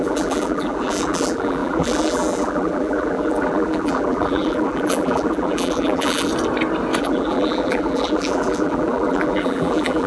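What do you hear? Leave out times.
Eating sounds: a plastic fork scraping and tapping in a foam takeout container of chow mein, and chewing, heard as scattered small clicks and brief scrapes over a steady background hum.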